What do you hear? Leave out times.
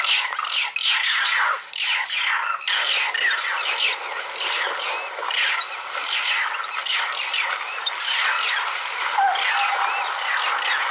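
A dense chorus of high-pitched squeaking and chirping animal calls, many short falling notes overlapping at a rapid rate.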